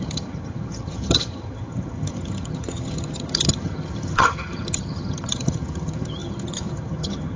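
Stunt scooter hitting and rolling over concrete ramps: a few sharp clacks of the deck and wheels striking the surface. The loudest comes a little past halfway.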